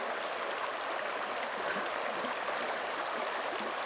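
Shallow creek running over a rocky bed and around a boulder: a steady, even rush of flowing water.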